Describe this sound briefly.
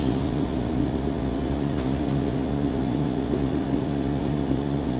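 Steady low mechanical hum in the room.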